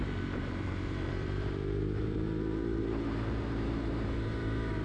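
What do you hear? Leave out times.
Vehicle engine running on the move, its pitch slowly rising and falling several times as the speed changes.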